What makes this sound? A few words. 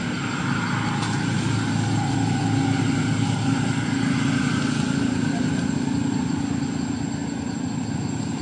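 traffic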